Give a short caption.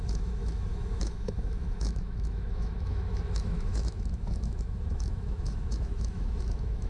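Wind rushing over a bicycle-mounted GoPro's microphone at racing speed: a loud, steady low rumble, with frequent sharp ticks on top.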